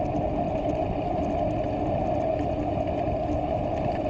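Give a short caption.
Bicycle riding on a paved path, heard through a handlebar-mounted camera: steady wind rush and rumble on the microphone with a constant hum of tyres on tarmac, and a few sharp clicks and knocks from bumps.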